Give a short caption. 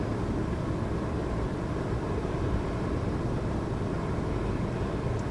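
Storm-force wind, a steady low rumbling noise with no let-up.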